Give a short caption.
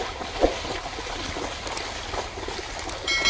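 Muddy water sloshing and splashing as a pair of bullocks drags a wooden leveling board through a flooded paddy field.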